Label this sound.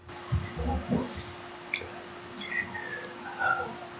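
room noise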